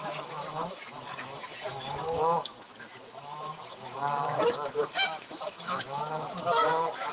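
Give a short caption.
A flock of Canada geese honking, with many short calls overlapping and repeating.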